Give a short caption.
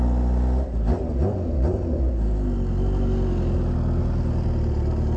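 Kawasaki Ninja H2R's supercharged inline-four running steadily at low revs as the motorcycle rolls slowly.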